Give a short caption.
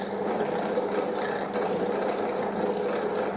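Bench drill press running steadily, its bit turning inside a drilled slot in a small plywood piece that is slid from side to side to clean the slot out.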